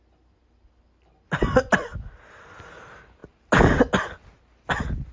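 Coughing in three short fits of one or two harsh coughs each.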